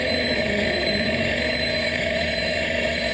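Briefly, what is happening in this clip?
Optimum BF20L mill converted to CNC, milling an aluminium plate with a small end mill: a steady machine whine from the spindle.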